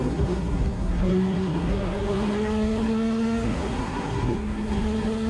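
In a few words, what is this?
race car engine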